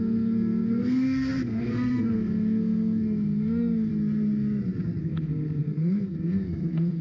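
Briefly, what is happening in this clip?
Ski-Doo 600 RS snowmobile's two-stroke engine running at high, steady revs while skimming across river water.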